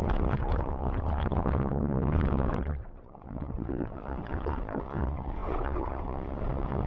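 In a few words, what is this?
wind noise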